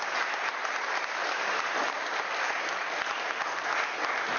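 Audience applauding, a dense steady clapping that carries on through the whole stretch.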